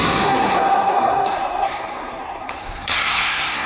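Inline hockey play in an echoing sports hall: sticks, puck and skates clattering, with two sharp knocks, one at the start and another about three seconds in, each ringing out in the hall.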